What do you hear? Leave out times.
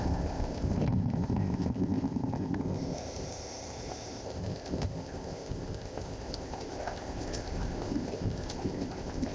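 Underwater ambience.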